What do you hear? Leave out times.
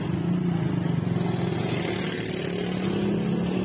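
Motorcycle engine running while riding, its pitch rising and falling with speed, over wind and road noise.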